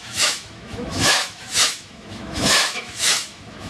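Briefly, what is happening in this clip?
Duvant 6NN low-speed diesel engine starting.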